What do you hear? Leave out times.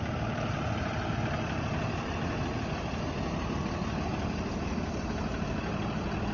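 Freightliner M2106 dump truck's diesel engine idling steadily.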